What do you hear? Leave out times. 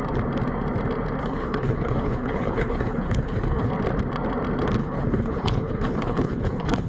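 Steady rush of wind and road noise on a handlebar-mounted camera as a bicycle rolls along a paved road, with short clicks and rattles scattered throughout.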